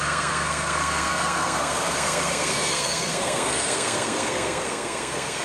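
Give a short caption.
Two DB Class 218 diesel locomotives working in tandem pass at speed with an InterCity train.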